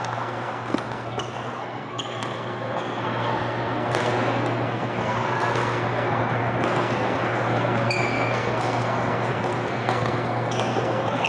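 Badminton rally in a large sports hall: sharp racket strikes on the shuttlecock and several short sneaker squeaks on the court floor, over the constant hubbub of voices and play from the hall.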